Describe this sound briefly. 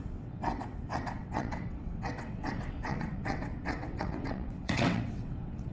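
Large tailor's shears cutting through thin viscose fabric on a table: a run of short, irregular snips and cloth rustles.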